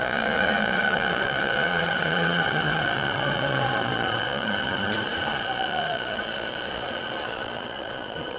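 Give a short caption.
Running noise inside an E233-series electric train's motor car: the traction motors whine in several tones that fall steadily in pitch, the sign of the train slowing down.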